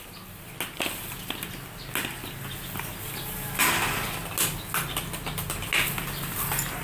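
Scattered sharp clicks and light taps, about half a dozen, the loudest about five and a half seconds in, over a faint steady low hum.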